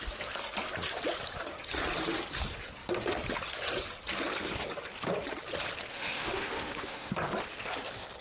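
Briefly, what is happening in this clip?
Water trickling and splashing.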